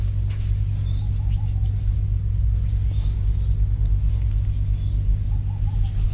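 Birds chirping in short rising calls, with a few quick runs of lower notes, over a steady low hum.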